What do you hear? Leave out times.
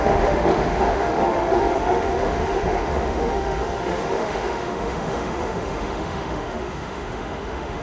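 New York City subway train pulling out of an underground station.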